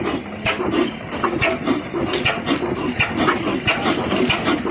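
Old 18 HP stationary diesel engine running slowly, with a steady beat of knocks about two to three a second.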